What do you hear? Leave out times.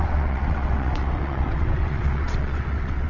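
Steady low outdoor rumble, like wind on a handheld microphone, with a few faint clicks.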